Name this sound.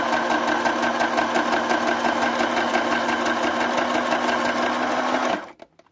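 sewing machine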